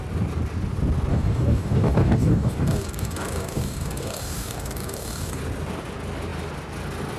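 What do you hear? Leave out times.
Sport-fishing boat's engine running steadily at trolling speed, with wind and rushing water from the wake. There are a few indistinct voices, and higher hissing in two stretches.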